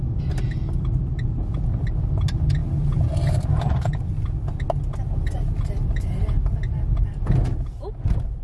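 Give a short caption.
Steady low rumble of a car's engine and tyres heard from inside the cabin while it is being driven.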